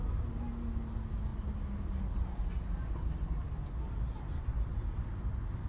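Open-air ballfield ambience: a steady low rumble with faint distant voices and scattered small ticks, and a faint steady tone for about two seconds starting about half a second in.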